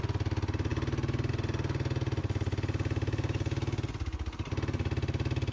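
ATV engine running under way, a steady rapid firing pulse with a brief dip in level a little past three and a half seconds in before it picks back up.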